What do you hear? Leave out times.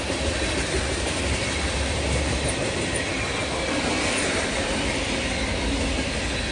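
Freight cars (tank cars and hoppers) of a long train rolling past close by, their steel wheels running on the rails in a steady, loud low rumble that does not let up.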